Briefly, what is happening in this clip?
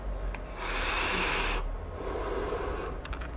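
A person taking long draws on a Damn Vape Doom mesh RTA vape tank and blowing out the vapour.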